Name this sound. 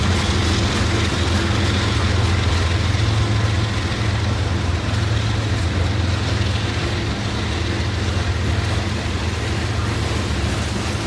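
freight train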